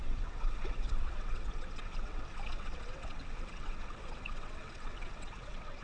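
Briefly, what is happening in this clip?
River water rushing and burbling over rocks in a shallow rapid: a steady flowing-water noise.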